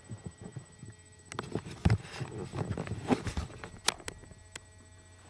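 Footsteps and handling noise from a camera carried while walking: irregular thumps and clicks. The loudest thumps come a little over one and a half seconds in and about three seconds in, with a sharp click shortly after.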